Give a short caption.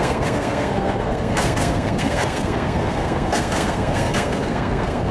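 Passenger train running along the track, heard from an open carriage window: a steady rumble and rush of air, with the wheels clicking irregularly over the rails.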